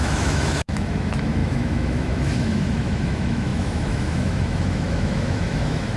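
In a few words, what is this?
traffic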